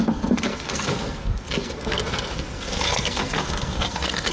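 A magnet-fished metal grating being dragged up a stone embankment wall: irregular scraping and clanking of metal on stone, loudest right at the start.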